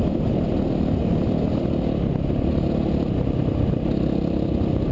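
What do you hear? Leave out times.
Dirt bike engine running under way on a gravel track, its pitch rising and falling with the throttle.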